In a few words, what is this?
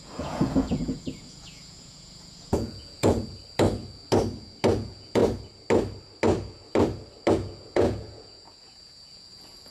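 hammer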